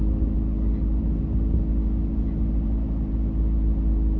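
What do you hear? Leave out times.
Alexander Dennis Dart SLF bus engine with its Allison 2100 five-speed automatic gearbox, heard from inside the passenger saloon, running steadily while the bus is under way.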